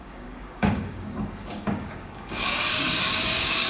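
A few short knocks and clatters, then about two and a half seconds in a cordless drill starts and runs steadily, unscrewing a wire-shelf standard from the wall.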